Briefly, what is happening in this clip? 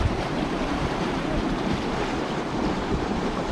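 River water rushing steadily past in a continuous wash.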